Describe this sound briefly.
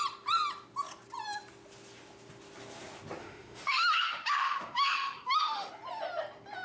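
Yellow Labrador retriever puppy crying while shut in a pet crate: high-pitched yelps and whines in two runs.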